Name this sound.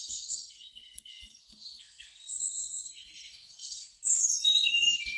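flycatcher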